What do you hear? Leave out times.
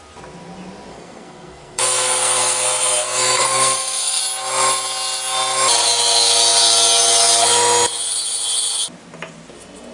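Wood lathe running with sandpaper held against a spinning lime-wood maraca body: a steady rubbing hiss over the motor's hum.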